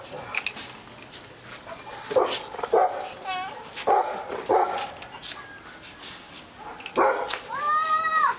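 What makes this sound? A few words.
dog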